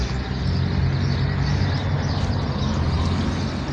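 Street traffic: a motor vehicle's engine running steadily, heard as a low hum over road noise.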